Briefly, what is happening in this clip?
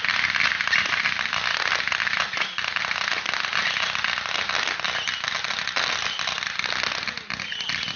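Consumer fireworks going off from the ground: a continuous, dense crackling of many rapid small pops, with no break.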